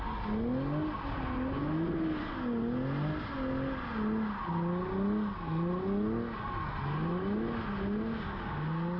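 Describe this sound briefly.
2017 Lexus RC 350's 3.5-litre V6 revving up in repeated rising pulls and dropping back as the car is drifted in figure eights, with the tyres skidding and squealing on wet pavement.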